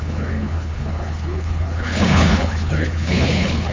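Chevrolet Blazer SUV engine idling, a steady low hum, with two short noisy rushes about two and three seconds in.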